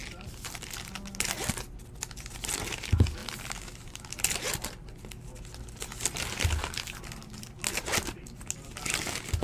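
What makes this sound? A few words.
card pack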